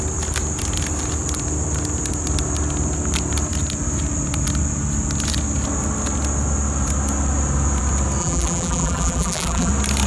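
Plastic lure packaging and cardboard being handled, with scattered crinkles and clicks, over a steady high drone of crickets and a steady low rumble.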